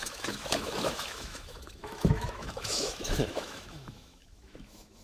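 Water splashing and sloshing at the side of a fishing boat around a landing net holding a freshly caught muskie, with knocks on the hull and one loud thump about one and a half seconds in; the splashing dies down near the end.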